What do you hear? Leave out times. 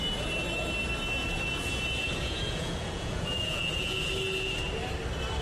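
Very noisy city street: a steady low traffic rumble with background voices, and a thin high-pitched squeal or whine that comes and goes.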